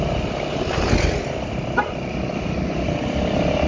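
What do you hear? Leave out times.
Small motorcycle engine running steadily under way, with wind and road noise on the microphone and several brief swells of noise.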